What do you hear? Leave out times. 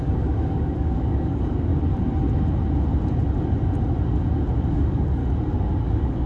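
Airbus A350-900's Rolls-Royce Trent XWB engines at takeoff thrust, heard inside the cabin.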